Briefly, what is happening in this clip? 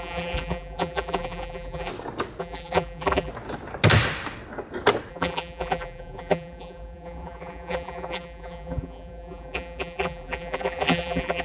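Plastic dash trim of a B8.5 Audi S4 being pried loose by hand: five or so sharp snaps as its pop clips let go.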